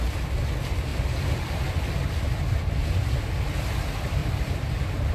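Heavy storm rain and wind beating on a moving vehicle, heard from inside the cab as a steady loud hiss over a constant low rumble of road and wind noise.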